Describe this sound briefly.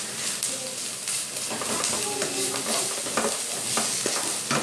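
Chopped onions sizzling in hot oil in a pot, with a steady hiss, while a wooden spatula stirs and scrapes them around the pan in repeated short strokes.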